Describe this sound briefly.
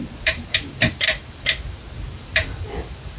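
Relays in a Simplex 4905-9938 SmartSync module clicking as it is powered from 9-volt batteries.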